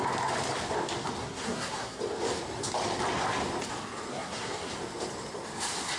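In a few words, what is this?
bowling alley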